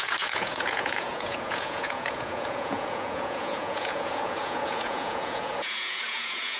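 Aerosol spray-paint can spraying green paint over a stencil: a steady hiss with short breaks. It opens with a quick run of loud clicks.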